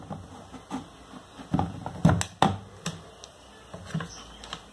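Scattered light clicks and taps as a small electrolytic capacitor and multimeter test leads are handled, a few separate ticks about a second apart, the sharpest a little past the middle.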